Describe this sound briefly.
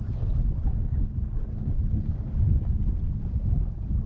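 Wind buffeting the microphone in a steady low rumble, over water rushing and splashing along the hull of a sailboat under way.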